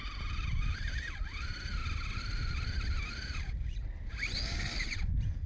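Electric drive of a Kyosho Blizzard EV RC snowcat whining as it crawls through deep fresh snow, the pitch wavering with the throttle. It stops about three and a half seconds in, then revs once in a short rise and fall and cuts off.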